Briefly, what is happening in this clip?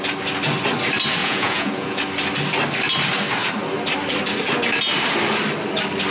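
Rotary pouch packing machine running: rapid metallic clattering and clicking from its spinning gripper carousel, over a steady mechanical hum.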